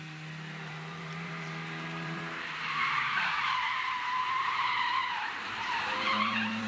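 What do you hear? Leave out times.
Cars at speed on a racetrack, one clip after another: engines revving up through the gears, the pitch climbing and dropping at each shift. Tyres squeal and skid as cars slide through corners, with tyre spray hissing on the wet track in parts.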